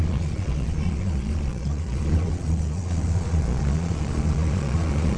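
Steady low rumble of a moving shuttle vehicle heard from inside, with wind through the open window buffeting the microphone.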